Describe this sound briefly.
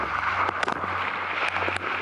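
Water rushing and splashing along a sailing dinghy's hull as it sails through choppy water, with spray crackling against the camera and a low buffeting rumble.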